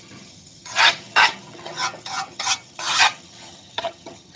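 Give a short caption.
A metal spatula scraping and stirring vegetables and egg in a nonstick frying pan: quick irregular scrapes.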